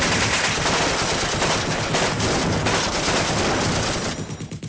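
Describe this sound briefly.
Dense, sustained automatic gunfire, many bursts overlapping.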